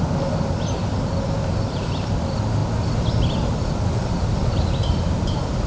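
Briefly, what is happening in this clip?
Outdoor ambience.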